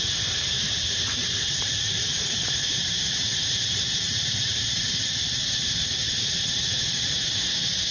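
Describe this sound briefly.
Steady, shrill insect chorus over a low background rumble, with three louder swells of noise.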